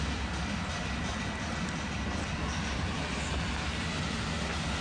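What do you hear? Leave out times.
New Holland CX combine harvester running under load while harvesting corn with an 8-row Geringhoff corn header: a steady, heavy engine and threshing drone with scattered crackles and clicks.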